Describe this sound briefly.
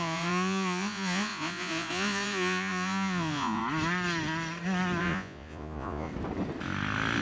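Enduro dirt-bike engines revving up and down under load, one bike after another, with pitch rising and falling through throttle changes.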